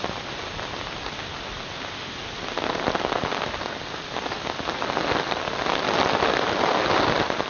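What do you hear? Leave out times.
Heavy rain coming down on a tarp overhead and the ground around it, driven by wind.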